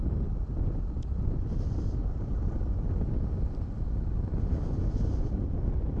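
Wind buffeting the microphone over the steady running of a Yamaha MT-15's single-cylinder engine, cruising in sixth gear at about 48 km/h.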